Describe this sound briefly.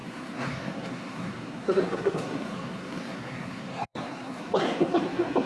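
Shuffling and footsteps of singers changing places on the choir risers.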